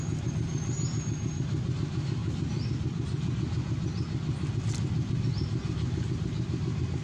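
A small engine running steadily at idle, with a fast, even pulsing beat.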